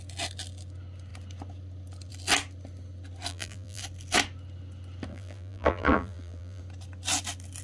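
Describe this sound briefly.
Paper wrapping and clear tape on a small parcel being torn open by hand. A few scattered crinkles and crackles come first.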